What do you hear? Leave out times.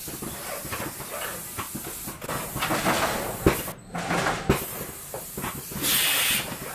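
Automated assembly machine cycling. Repeated short hisses of compressed air exhaust from its pneumatic cylinders and valves, over a steady machine hum.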